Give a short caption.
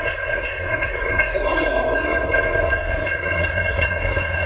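A grade-crossing bell rings steadily while the approaching lead locomotive, CN 2133, sounds its air horn in three long blasts.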